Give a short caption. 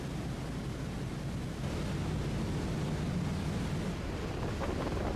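High wind buffeting the microphone over the rush of a rough, storm-whipped sea.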